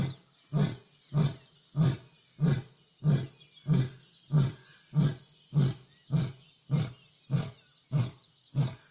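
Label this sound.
lion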